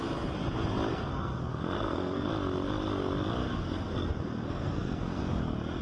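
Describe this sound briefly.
Honda CRF230 dirt bike's single-cylinder four-stroke engine heard on board, revving up and down as the bike accelerates, shifts and slows for corners.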